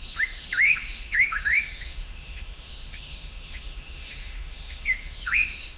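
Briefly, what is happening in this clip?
Dark-capped bulbul singing.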